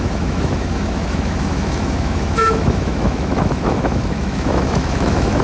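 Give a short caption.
Class 08 diesel shunter's English Electric six-cylinder engine running steadily under way.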